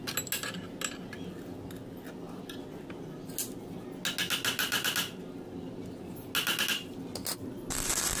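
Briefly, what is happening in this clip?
Steel parts of a homemade bench vise clinking and tapping as welded flat-bar jaw plates are handled and fitted onto the vise jaw.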